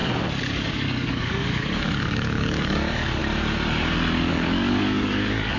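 2004 KTM 450 EXC's four-stroke single-cylinder engine running under throttle on a dirt track, heard from on board the bike. Its pitch climbs from about two and a half seconds in and drops again near the end.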